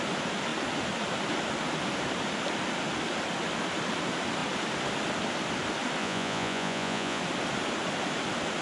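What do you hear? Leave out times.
Mountain creek rushing over rocks and a small cascade: a steady, unbroken hiss of flowing water.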